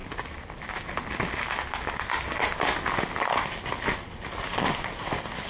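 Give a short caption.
Plastic packaging crinkling and crackling as it is handled.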